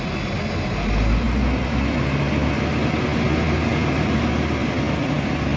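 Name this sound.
crane truck engine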